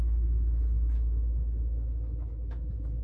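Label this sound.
diesel engine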